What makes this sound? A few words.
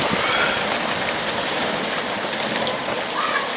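rain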